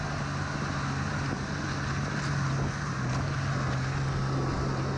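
Ski-Doo Tundra snowmobile running at a steady speed: an even engine drone with a constant hiss over it.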